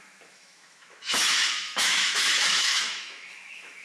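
A 205-lb barbell loaded with bumper plates dropped from the shoulders onto the gym floor. There is a heavy thud about a second in, a second bounce half a second later and a smaller third, with rattling that dies away.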